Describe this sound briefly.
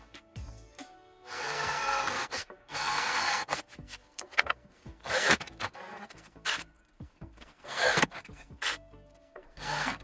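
Cordless drill-driver driving wood screws through a plywood top into a pine frame: a string of short whirring runs of the motor, one per screw, the first two longer and the rest quick, each cut off as the screw seats.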